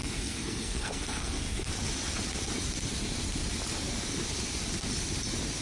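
Wood fire crackling under a wire grill: a steady hiss broken by several sharp pops, the loudest about two seconds in and about five seconds in.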